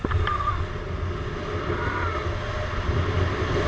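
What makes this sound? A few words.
car engine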